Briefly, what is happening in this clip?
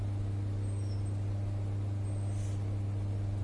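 A steady low machine hum, one unchanging pitch with fainter overtones above it.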